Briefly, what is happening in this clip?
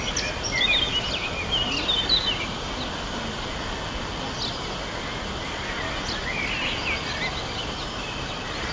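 Outdoor town ambience.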